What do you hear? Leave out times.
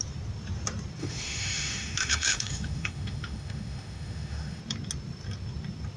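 Light metallic clicks and rattles as the balancer chain and its tensioner on a Nissan 2.5-litre engine are handled and fitted by hand.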